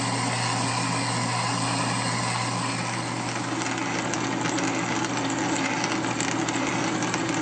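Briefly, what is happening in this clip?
Metal lathe running with a cutting tool in the spinning workpiece, first parting it off and later taking a facing cut, over a steady motor hum.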